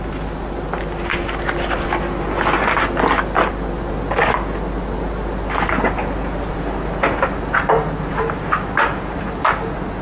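Paper crinkling and rustling in irregular short crackles as it is handled and unfolded, with a few sharp knocks in the second half.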